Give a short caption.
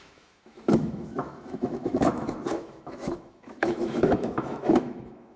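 Sheet-metal cover of an old polishing machine's housing scraping, rubbing and knocking against the housing as it is worked loose and lifted off.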